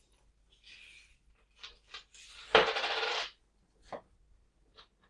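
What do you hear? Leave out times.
Coins and folded paper banknotes handled on a hard tabletop: a few light clicks and a brief paper rustle.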